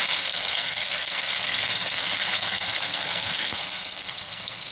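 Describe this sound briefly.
Rolled colocasia-leaf pieces frying in hot mustard oil in a kadai.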